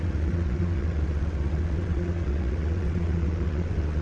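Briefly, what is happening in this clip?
Train running at a standstill with a steady low rumble and a constant hum that holds level throughout.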